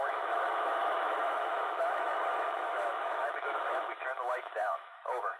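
Quad-band FM radio transceiver on the ISS 2 m downlink, 145.800 MHz, giving steady loud static hiss through its speaker. A voice breaks up through the noise in the last couple of seconds.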